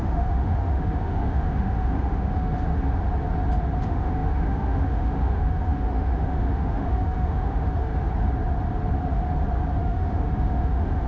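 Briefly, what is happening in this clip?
X40 electric multiple unit running along the line, heard inside the driver's cab: a steady deep rumble of wheels on rail with a steady hum above it.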